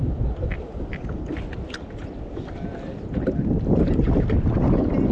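Wind buffeting the microphone over the sea around a fishing kayak, a low rumble that grows stronger about halfway through, with a few light clicks scattered through it.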